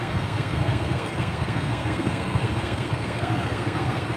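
Fire engine idling with a steady low engine rumble, with faint voices in the background.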